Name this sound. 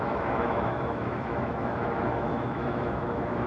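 engine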